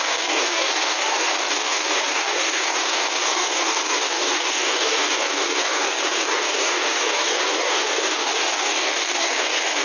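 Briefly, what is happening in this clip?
Heavy storm rain pouring down steadily, with a stream of runoff falling from above and splashing onto the muddy ground.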